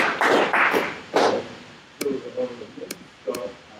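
Audience applause at the end of a talk: separate hand claps that fade out about one and a half seconds in, followed by a few isolated sharp clicks and faint murmured voices.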